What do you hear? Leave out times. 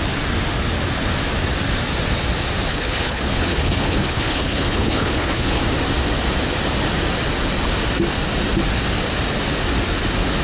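Aharbal waterfall on the Vishav River: a strong steady rush of falling and churning water, with a few brief knocks scattered through.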